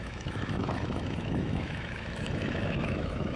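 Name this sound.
biplane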